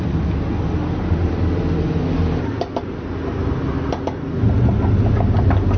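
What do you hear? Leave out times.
Wooden spatula beating eggs and filling in a stainless steel mug.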